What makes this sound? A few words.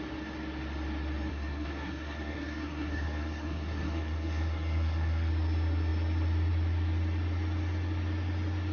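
centrifuge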